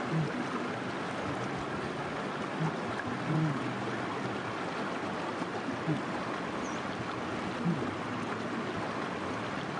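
Steady rush of running water from a stream, an even rushing sound that goes on without a break.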